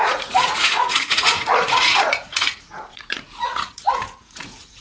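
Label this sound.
dog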